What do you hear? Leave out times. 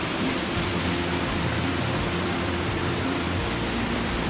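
Water rushing steadily over a small rocky waterfall cascade, a loud, even rush of white water.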